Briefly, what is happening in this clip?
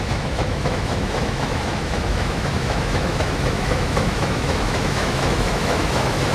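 Paddle steamer Waverley's paddle wheels churning the water in a steady, rhythmic thrash, growing slightly louder as the ship comes closer.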